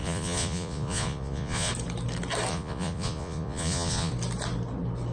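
Foil wrapper of a Pokémon card booster pack being torn open and crinkled, a run of sharp crackly rustles that die away near the end.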